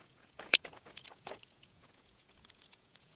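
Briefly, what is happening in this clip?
Hand work on a socket outlet's wiring in a flush-mounted wall box: scattered small clicks and rustles of cable cores and plastic parts.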